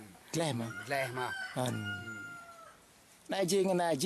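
A rooster crowing once in one long drawn-out call that ends about two-thirds of the way through.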